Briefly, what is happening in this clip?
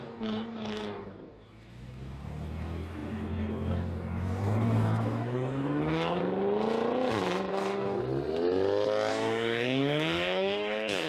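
Performance car engines accelerating hard one after another, each revving up in pitch and breaking off at gear changes.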